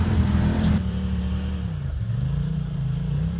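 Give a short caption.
Polaris RZR XP Turbo side-by-side's turbocharged twin-cylinder engine running at low speed, revving up and down repeatedly as it crawls over rough ground. Dry leaves and twigs crackle under the tyres.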